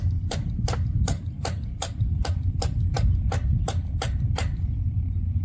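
Hand hammer striking metal on an electric pole in a steady series of sharp blows, about thirteen at roughly three a second, stopping near the end, over a steady low rumble.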